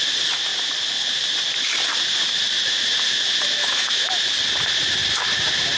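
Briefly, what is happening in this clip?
Steady, high-pitched drone of insects, with a few short faint clicks and chirps scattered through.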